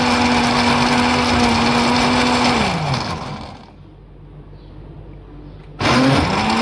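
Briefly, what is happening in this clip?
Electric blender blending falsa berries with sugar and water at full speed.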